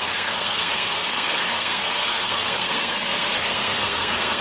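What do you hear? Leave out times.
Small belt-driven table saw running steadily while a wooden cabinet door is pushed across the blade, sawing along its edge.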